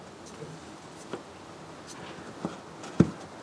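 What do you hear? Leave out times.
Scattered light clicks and taps of a plastic air-cleaner cap being turned and pushed onto the air filter housing of a Kubota B2601 tractor by hand.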